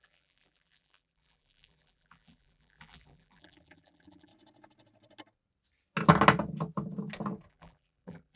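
Steel punch worked against a pin through an antique pruning saw's wooden handle clamped in a vise, giving scratchy scraping and creaking of metal on wood. The scraping is loudest from about six seconds in, then gives way to two light knocks.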